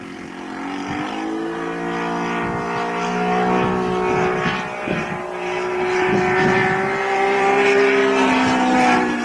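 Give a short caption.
Saito 220 four-stroke glow engine of a Hangar 9 Extra 260 model aerobatic plane running in flight, a steady drone that rises and falls in pitch and loudness as the plane manoeuvres and passes.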